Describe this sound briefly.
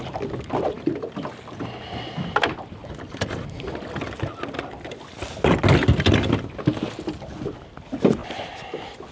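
Small waves slapping against a bass boat's hull in irregular splashes, with knocks from someone moving about on the deck.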